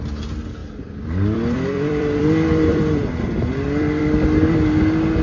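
Can-Am Maverick X3 side-by-side engine accelerating: the revs fall away just after the start, climb again about a second in, dip briefly, then hold at a steady pitch as it drives on, easing off near the end.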